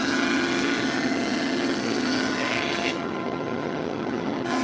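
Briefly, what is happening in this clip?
A table saw running and ripping a thick timber beam.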